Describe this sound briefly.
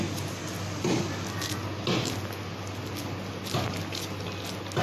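Hands squeezing and patting coarse ground chana dal vadai dough into balls over a steel bowl.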